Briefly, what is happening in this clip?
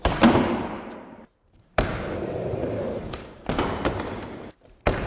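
Skateboard wheels rolling on a wooden mini ramp, with sharp clacks and thuds of the board popping and landing, over several separate runs that break off abruptly.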